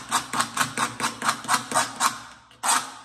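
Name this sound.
razor blade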